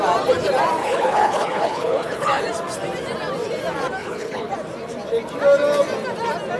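Crowd chatter: many people talking over one another at once, with a few single voices standing out near the end.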